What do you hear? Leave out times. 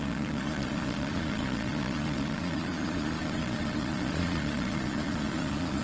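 Lada Kalina's four-cylinder petrol engine idling steadily at the tailpipe while warming up after a cold start. The engine was freshly rebuilt and is being run in.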